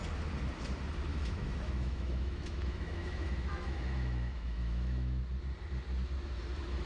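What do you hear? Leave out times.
Steady heavy city traffic noise on wet streets, a continuous rumble of engines and tyres, with car horns tooting now and then.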